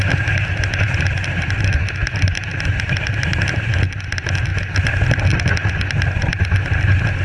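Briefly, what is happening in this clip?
Steady rumble and scraping of a GT snow racer sled gliding over snow, picked up through the GoPro mounted on its steering wheel, with wind on the microphone.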